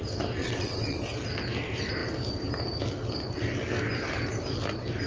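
Soft, faint stirring of thick fermented idli batter with a steel ladle in a steel pot. Behind it, a faint high chirp repeats about twice a second.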